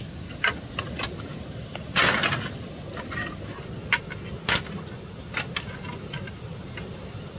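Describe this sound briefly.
Irregular sharp knocks and taps of hand tools working wood, unevenly spaced, some in quick pairs, over a faint steady high drone of insects.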